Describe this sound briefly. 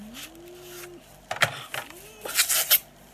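Cosmetics packaging being opened by hand.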